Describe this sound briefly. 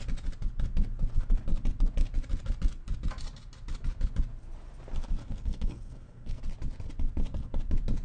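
Paintbrush dabbing and scrubbing acrylic paint onto a stretched canvas: runs of quick, light taps with short pauses between them.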